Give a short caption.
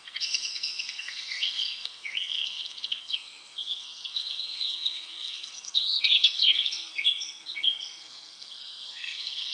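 Songbirds singing.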